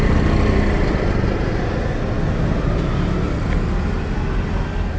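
Street traffic: a steady low rumble of vehicle engines.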